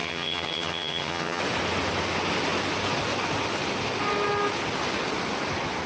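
Muddy floodwater rushing steadily across a road. A short tone sounds briefly about four seconds in.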